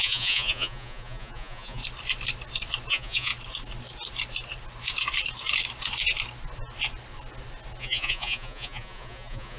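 Typing on a computer keyboard: several quick runs of keystrokes with short pauses between them, and a single key press near the end.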